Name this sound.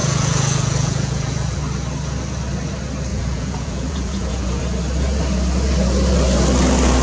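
engine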